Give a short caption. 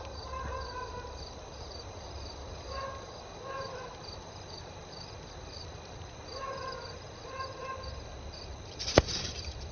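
Night-time cricket chorus, an even high chirping that repeats without a break.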